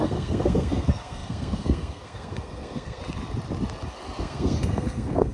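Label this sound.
wind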